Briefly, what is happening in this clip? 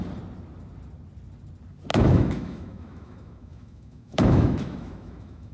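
Green weighted ball slammed against a plywood wall in a wall-slam drill.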